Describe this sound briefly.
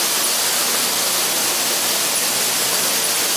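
Steady noise of ammunition-loading machinery running in a factory: an even hiss with a faint hum beneath it and a few small ticks.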